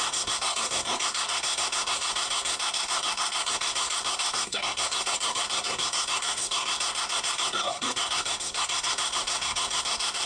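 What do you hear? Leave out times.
Spirit box scanning through radio frequencies: a continuous rasping hiss of static, chopped into rapid, even pulses as it sweeps from station to station.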